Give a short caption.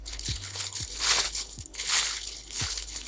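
Clear plastic packaging crinkling and crackling as it is handled and pulled open, in irregular bursts.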